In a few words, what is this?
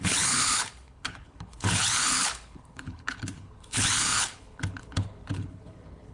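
cordless drill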